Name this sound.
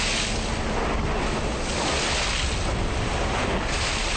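water splashing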